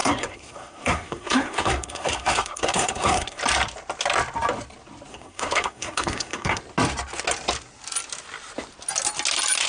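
Irregular clicks, knocks and rattles of a large circuit board and loose parts being worked free of a solar inverter's housing by gloved hands. The clatter gets denser near the end as the board comes out.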